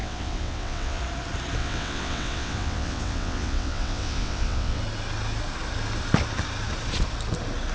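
A steady low rumble with a faint hiss, and two sharp clicks about a second apart near the end.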